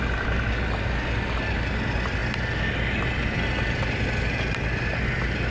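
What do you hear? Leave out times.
Battery-powered TrackMaster toy train engine running along plastic track: a steady motor whir and wheel rattle.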